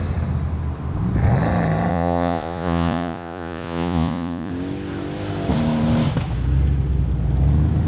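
Mercedes-AMG C-Class estate engine revving hard as the car accelerates away with wheelspin, its pitch climbing, dropping sharply at two gear changes and climbing again. Near the end a second car's engine rumbles lower and steadier at low revs.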